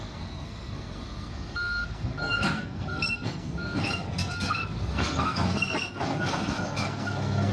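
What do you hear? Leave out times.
Komatsu crawler excavators driving onto a lowboy trailer: diesel engine running, steel tracks clanking and knocking.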